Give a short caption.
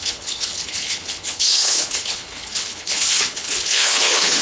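Protective paper backing being peeled off clear acrylic parts.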